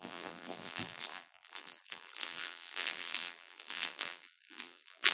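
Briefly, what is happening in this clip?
Paper and plastic packaging rustling and being handled in irregular bursts.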